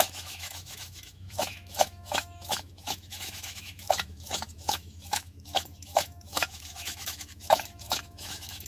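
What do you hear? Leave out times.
Small whole kadma fish being mixed by hand with salt and turmeric in a stainless-steel bowl.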